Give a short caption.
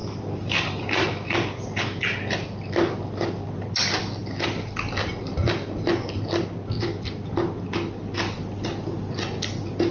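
A person chewing food with the mouth closed.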